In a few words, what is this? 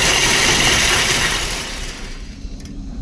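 game feeder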